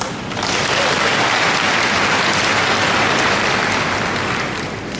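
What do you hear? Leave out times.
A congregation applauding.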